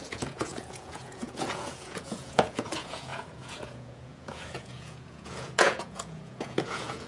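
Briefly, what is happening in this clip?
Hands handling cardboard packaging: a shipping box's flaps and the cardboard-and-plastic window boxes of two diecast model cars being moved about, with irregular rustling, scraping and sharp knocks.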